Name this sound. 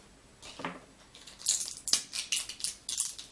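handling objects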